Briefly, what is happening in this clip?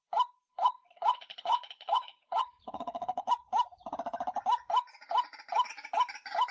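White-breasted waterhen (kareo padi, ruak-ruak) calling.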